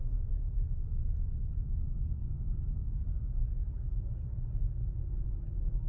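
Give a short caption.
Steady low rumble of a vehicle's engine and road noise heard from inside the cabin while driving slowly in heavy traffic.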